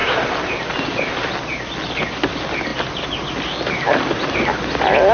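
Birds chirping, then near the end a dog gives one whine lasting about a second.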